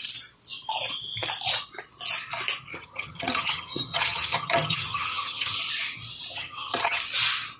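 Chewing and crunching while eating fried vegetable donuts (garay) with peanut chutney: irregular crisp crunches and wet chewing, the loudest crunch near the end.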